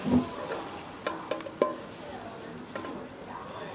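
Stir-fried asparagus sizzling in a non-stick frying pan as a wooden spatula scrapes it out into a bowl. There are several sharp clacks of the spatula against the pan and bowl.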